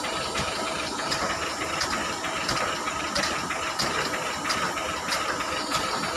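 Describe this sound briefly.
Heavy diesel engine of a wheel loader running steadily while it loads crushed stone chips into a tipper lorry.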